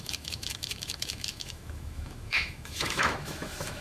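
Molotow acrylic paint pen being shaken, its mixing ball rattling in quick even clicks to get the paint flowing in a pen that isn't writing well; the rattle stops about one and a half seconds in. A sharp click follows about two and a half seconds in, then a short scrape.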